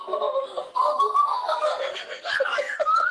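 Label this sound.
child laughing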